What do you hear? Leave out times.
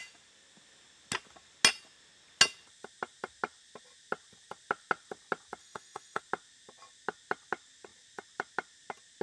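Steel cleaver chopping garlic and red chili on a wooden chopping block: a few heavy single strikes.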